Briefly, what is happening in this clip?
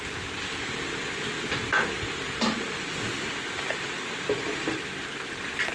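Steady hiss with scattered light clicks and taps.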